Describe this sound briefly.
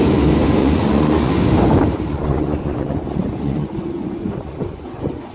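Berlin U-Bahn subway train pulling out of an underground station: its traction drive whines, rising in pitch as it accelerates, over the rumble of wheels on rail.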